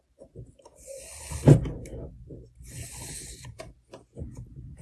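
Paracord being handled and pulled through a bracelet buckle: two soft rustling swishes of cord, scattered small clicks, and one sharp knock about two seconds in.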